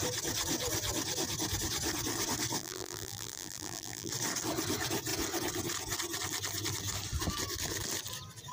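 Coloured pencil shading on paper: faint, fast, continuous scratching strokes that die down about eight seconds in.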